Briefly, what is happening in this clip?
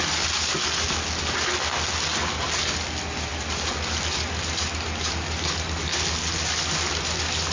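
A fingertip in a thin plastic disposable glove rubbing metallic wax paste onto a hard prop piece, the plastic crinkling and rustling in several short bouts, over a steady low hum.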